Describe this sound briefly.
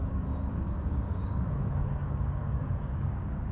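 A car engine running at low road speed.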